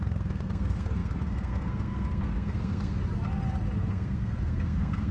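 Kawasaki Brute Force 750's V-twin engine running steadily as the ATV rides along a dirt trail.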